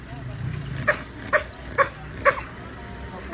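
Spotted hyenas calling: four short, sharp yelps about half a second apart in the middle stretch, with a click near the end.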